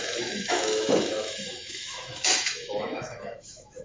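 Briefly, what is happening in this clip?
People talking.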